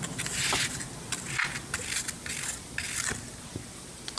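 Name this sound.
handling noise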